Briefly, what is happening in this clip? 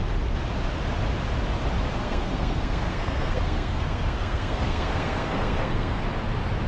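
Steady roar of a large waterfall, an even rush of falling water, with wind buffeting the microphone.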